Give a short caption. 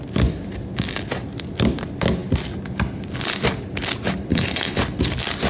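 Thick bingzu slime packed with blue bingzu beads and foam beads being squeezed, stretched and pressed by hand, giving irregular sharp crunchy crackles and pops.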